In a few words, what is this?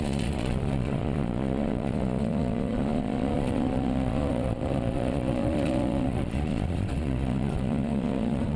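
car engine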